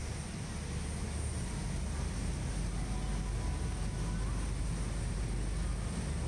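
River tour boat under way, its engine giving a steady low rumble, with an even hiss of wind and water over it.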